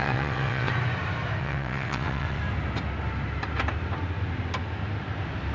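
Steady low rumble of a running vehicle engine, with a few faint, light clicks over it.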